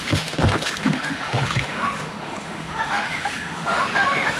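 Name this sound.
goose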